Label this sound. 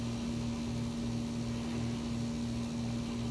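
electrical hum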